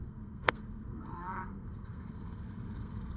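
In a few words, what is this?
golf club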